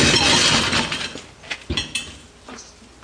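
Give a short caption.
Moving a large sheet-metal appliance on a two-wheeled hand truck: wheels rolling, the metal cabinet knocking and rattling, and cardboard shuffled on a tiled floor.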